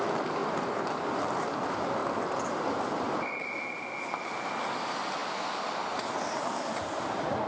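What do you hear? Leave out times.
Ice skate blades scraping and carving on rink ice as hockey players skate.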